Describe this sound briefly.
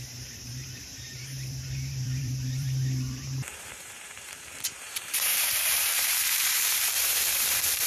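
Beef steaks and sausages sizzling on a hot steel griddle plate over a wood fire.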